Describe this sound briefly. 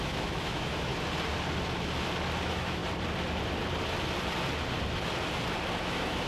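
Hino Profia heavy truck driving through torrential rain: a steady hiss of heavy rain and tyres on the wet road, with the diesel engine's low drone underneath.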